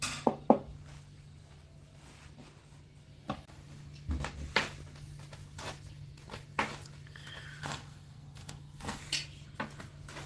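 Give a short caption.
Cookware and kitchen utensils clinking and knocking at irregular moments, about a dozen sharp strikes.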